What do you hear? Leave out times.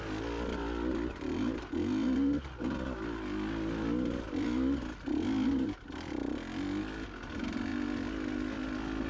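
KTM dirt bike engine running under load as it is ridden, its pitch rising and falling constantly with the throttle and dipping briefly many times as the rider eases off and gets back on the gas.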